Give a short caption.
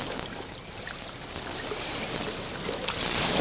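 Surf washing on a rocky shore.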